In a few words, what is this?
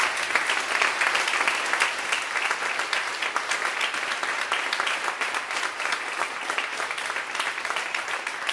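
audience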